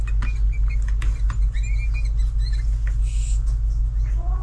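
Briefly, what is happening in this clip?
Small clicks, rustles and short squeaks of a paper towel being rubbed over the parts inside an opened cordless jigsaw's housing, over a steady low hum.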